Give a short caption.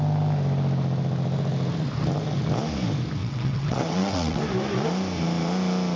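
Rally car engine revving in repeated throttle blips.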